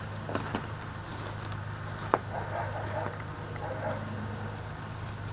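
Snow being scooped off a car hood and packed into a snowball by gloved hands: soft crunching with a few sharp clicks, the loudest about two seconds in, over a steady low hum.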